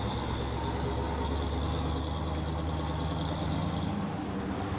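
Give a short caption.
Road traffic on a snowy street: car engines and tyres running steadily.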